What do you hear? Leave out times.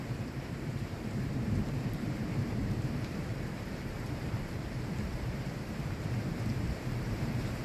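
Thunderstorm.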